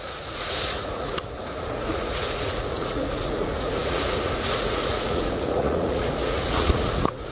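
Steady rush of wind and water noise aboard a moving boat, swelling and easing every second or so, with a few sharp clicks.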